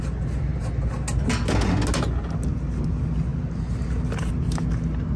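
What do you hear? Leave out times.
Hand tools and a cordless drill-driver working the mounting bolts to take out the failed Trane X13 blower motor.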